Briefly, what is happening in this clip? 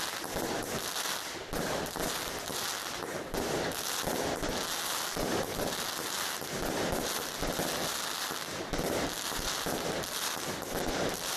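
Two Vuurwerkmania Unabomber firework cakes firing together: shot after shot launching, each breaking into a dense crackling burst, so that the crackle runs on almost without a break. The firing rate of each cake is on the slow side.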